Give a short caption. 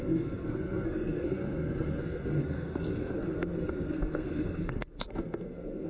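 Underwater sound in a pool: a steady low rumble with scuba regulator bubbling from divers breathing.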